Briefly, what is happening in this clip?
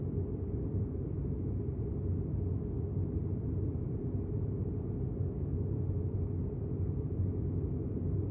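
Steady low roar of Niagara Falls' falling water, an even rumble with no breaks.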